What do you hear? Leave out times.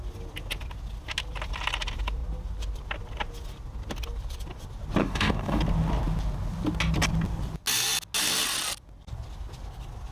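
Hand work in a car's engine bay: scattered clicks, knocks and rattles of plastic and rubber engine parts being handled and fitted, with a couple of duller thumps.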